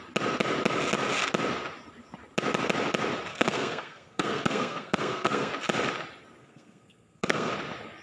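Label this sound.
fireworks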